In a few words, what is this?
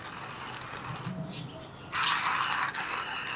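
mechanism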